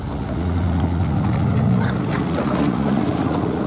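Fire battalion chief's pickup truck engine pulling away from a stop, its low engine note growing louder about half a second in and then holding steady.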